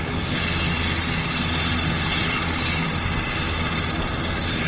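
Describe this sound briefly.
Military transport helicopter running on the ground, its turbine engines and rotor giving a loud, steady whine and drone.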